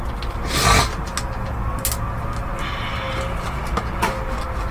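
Small plastic miniatures and their packaging being handled on a table: a few sharp clicks and a soft rustle, with one short, louder burst of noise about a second in.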